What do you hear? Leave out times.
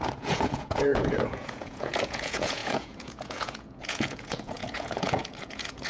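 A trading-card hobby box being unwrapped and opened by hand.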